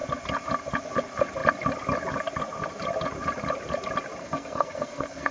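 Scuba diver's exhaled bubbles gurgling and crackling as they leave the regulator underwater, one long breath out that starts and stops abruptly.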